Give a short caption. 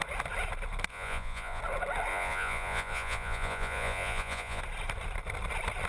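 Traxxas Bandit RC buggy with a brushless motor driving over gravelly dirt, heard from a camera mounted on the car: a loud, steady rush of tyre and chassis noise with many sharp rattling clicks.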